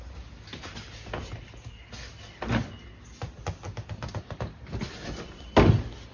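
Golf cart's front seat bottom being lifted and tipped forward on its hinge: small knocks and rattles, a sharp knock nearly two and a half seconds in, and a louder thump about five and a half seconds in as the seat comes up.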